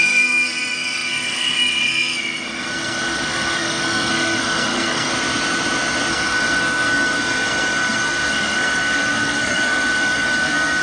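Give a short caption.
CNC router spindle running with a steady whine as its bit cuts through a SIP panel, over the rush of the dust extraction.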